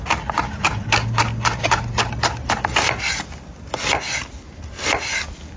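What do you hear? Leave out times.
Kitchen knife slicing bell peppers into strips on a cutting board.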